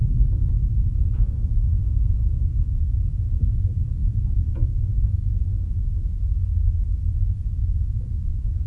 Chain link fence at Research Station - chain link fence
The Research Station has a metal chain-link fence to keep out activists and protesters. The fence is covered by CCTV. The sun was hot making the metal expand and contract.
Stereo pair Jez Riley French contact microphones + SoundDevicesMixPre3